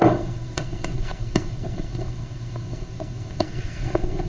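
Small sharp clicks and taps of a hand tool and tiny screws against a pistol slide as its mounting screws are worked, about five clicks, the loudest about a quarter second in.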